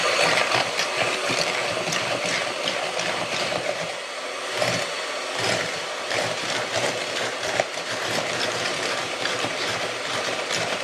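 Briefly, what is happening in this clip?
Bosch electric hand mixer running steadily, its twin wire beaters whisking eggs and sugar into a pale froth, with frequent light clicks throughout.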